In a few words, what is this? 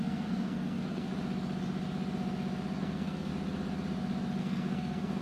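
motorcycle engine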